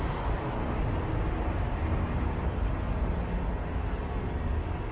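Steady low rumble of machinery on a ferry's enclosed vehicle deck, running evenly without a break.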